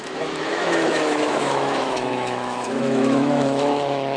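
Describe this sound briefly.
Rally car engine running hard under load on a gravel stage as the car approaches, its note rising and shifting in pitch.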